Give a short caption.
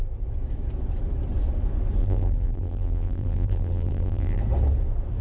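Steady low rumble of a car's tyres and engine, heard from inside the cabin while cruising on an expressway at about 55 mph.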